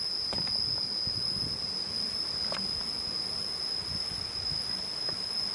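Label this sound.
mortar and pestle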